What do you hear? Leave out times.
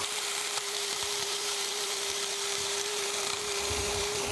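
BiAx electric power scraper running with a steady hum, its reciprocating blade cutting into the cast iron way of a boring mill saddle. This is step scraping, taking metal down in stages to bring the saddle ways coplanar.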